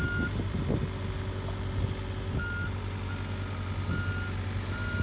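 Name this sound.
reversing alarm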